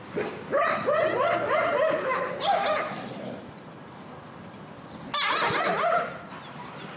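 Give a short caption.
Belgian Tervuren dogs vocalising in play.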